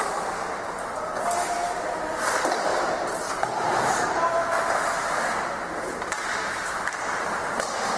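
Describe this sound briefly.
Ice hockey play: skates scraping the ice and sticks and puck knocking, with players' voices calling out over a steady din.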